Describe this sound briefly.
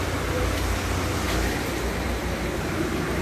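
Road traffic going by: vehicles swell up and fade away several times.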